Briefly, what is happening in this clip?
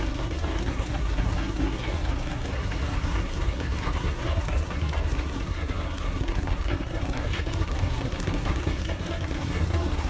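UTB 445 4x4 tractor's diesel engine running while the tractor drives, heard loud from inside the cab.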